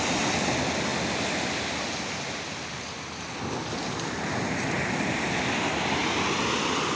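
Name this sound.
surf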